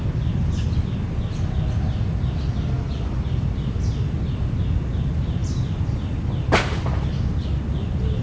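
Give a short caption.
Outdoor ambience.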